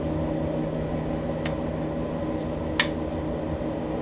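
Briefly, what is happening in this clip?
Steady hum of a fan or motor running in the shop, with a few light metallic clicks as an Allen key turns a screw into a motorcycle clutch cover.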